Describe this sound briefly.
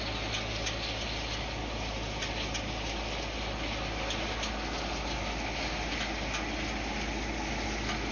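Punni Grain Cruiser combine harvester running, a steady engine hum under a clicking mechanical rattle.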